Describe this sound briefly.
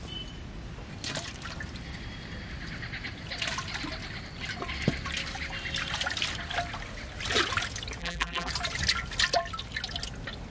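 Pond water splashing and dripping.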